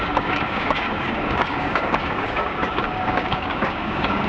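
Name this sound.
train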